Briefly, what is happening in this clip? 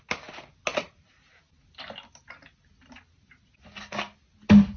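Denim jeans rustling and slapped down on an ironing board with two sharp thumps.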